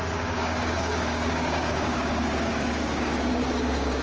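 Diesel engine of an old Mitsubishi Fuso truck running steadily under load as it pulls through a bend close by, a loud, even drone with a strong low hum.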